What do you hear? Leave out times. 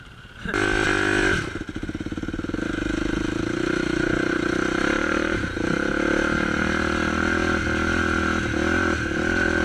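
A dirt bike engine under way, heard from the bike itself.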